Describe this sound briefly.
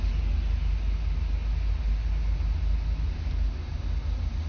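Steady low rumble of engine and road noise inside the cabin of a Pandawa 87 double-decker bus.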